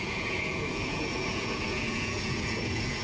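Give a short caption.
Southern Railway Schools class steam locomotive 'Repton' standing at the platform, steam hissing steadily.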